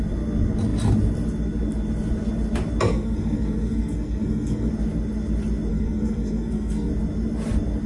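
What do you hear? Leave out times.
Butcher knife knocking on a wooden cutting board while cutting raw chicken.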